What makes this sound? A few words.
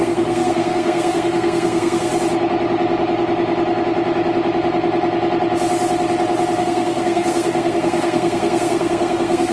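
air compressor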